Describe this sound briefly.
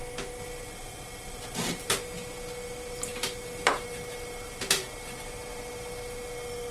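Electric potter's wheel motor humming steadily while the wheel spins.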